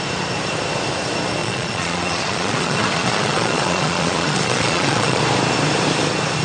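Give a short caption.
Steady outdoor background noise: an even low hum with a thin, constant high tone over it, unchanging throughout.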